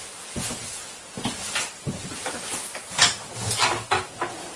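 Footsteps and clothing rustle as a person walks across the floor of an ambulance's patient compartment, with a string of short knocks and clicks, the loudest a little past three seconds in.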